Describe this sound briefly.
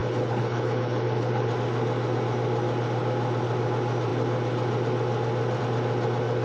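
Metal lathe running steadily, its motor and gear head humming at one even pitch with the chuck spinning a hardened steel axle shaft.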